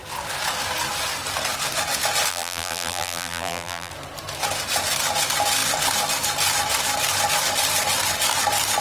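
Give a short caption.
Small snail shells clattering and rattling in a frying pan as they are stirred with wooden chopsticks, over sizzling butter.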